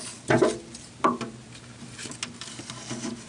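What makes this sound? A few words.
handling noise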